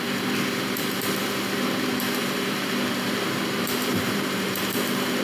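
Scattered faint clicks of computer keyboard keys and a mouse, some in quick clusters, over a steady low hum.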